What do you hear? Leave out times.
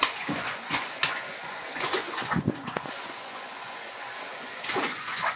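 Bathwater splashing and sloshing in a bathtub as a toddler slaps and paddles his hands in it, many short splashes over a steady rush of water.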